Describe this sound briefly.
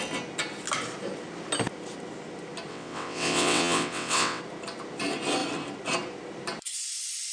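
Light scraping, rubbing and scattered clicks of tools and a steel plate being handled and marked out on a workbench.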